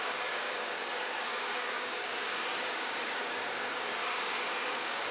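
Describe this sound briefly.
Multi-spindle CNC wood-carving router running.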